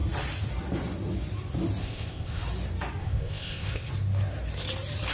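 Sheet of lined notebook paper rustling and rubbing under the hands as it is pressed flat, picked up and opened out, with a few sharp crackles of the paper, two of them near the end.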